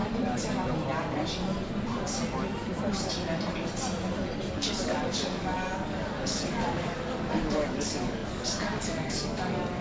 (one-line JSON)
{"date": "2011-07-11 21:11:00", "description": "Hlavni nadrazi, Prague, interior noises", "latitude": "50.08", "longitude": "14.43", "altitude": "210", "timezone": "Europe/Prague"}